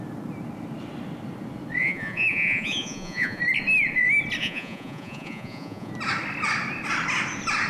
Kortenbos, Den Haag, Nederland - Dawn Chorus
06:00 AM Dawn Chorus. With Jackdaws, Seagulls and a pigeon added to the usual bunch (Blackbird, Robin, Wren etc.).
Zoom H2 internal mics.